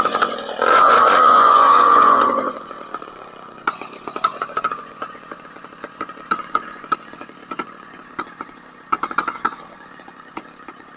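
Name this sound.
chainsaw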